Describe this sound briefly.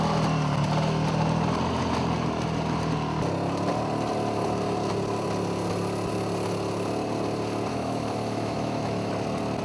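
Steady, chainsaw-like engine drone of a Boston Dynamics four-legged robot's onboard power unit as it walks over rough ground. The pitch and tone change abruptly several times.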